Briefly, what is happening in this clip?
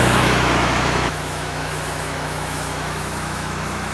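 Spray nozzle spraying, a steady hiss.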